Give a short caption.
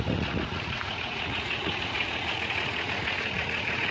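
A heavy vehicle's engine running close by.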